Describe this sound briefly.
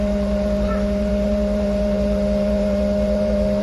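Aerial ladder fire engine's engine running steadily, driving the ladder's hydraulics as the ladder slews round and extends; a constant, even-pitched hum.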